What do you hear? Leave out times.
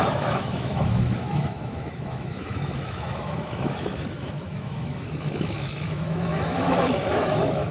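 Polaris RZR Turbo side-by-side engines revving hard as they climb a steep sand dune.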